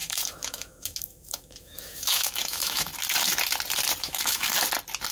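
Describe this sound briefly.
Foil wrapper of a Pokémon TCG booster pack crinkling and tearing as it is ripped open by hand.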